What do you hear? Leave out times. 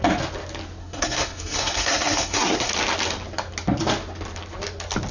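Crinkling plastic wrap and foil card packs being handled and opened, broken by three sharp knocks of the box or packs against the table.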